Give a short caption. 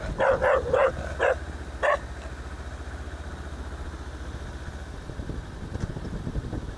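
A dog barking.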